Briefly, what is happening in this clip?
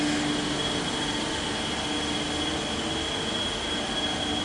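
Star SV-12 CNC Swiss-type lathe running, with a steady high whine and a lower hum.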